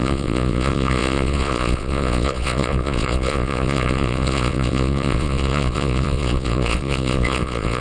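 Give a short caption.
EZGO golf cart driving over a rough woodland trail: a steady noisy rumble with many knocks and rattles over the bumps, and a low hum that comes and goes.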